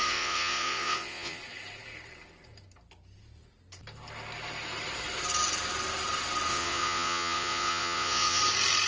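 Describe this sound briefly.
Metal lathe spinning a carbon-fiber cue shaft while a cutting tool turns down its G-10 ferrule: two loud cutting passes with a steady high tone, a brief lull between them.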